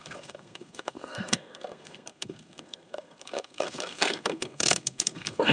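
Hands handling an electrical cable and plastic wiring: irregular clicks, rustling and crinkling, busier and louder about four to five seconds in.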